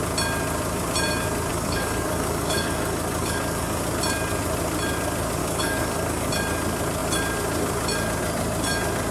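Level-crossing warning bell of the classic striking type ringing steadily, a little more than one strike a second. A steady low engine rumble runs underneath.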